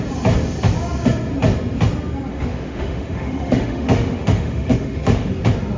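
Wheels of a JR West 273 series limited express clacking over rail joints as the train moves along the platform, under a steady rolling rumble. The clacks come in quick runs, about two to three a second, with a gap of about a second near the middle.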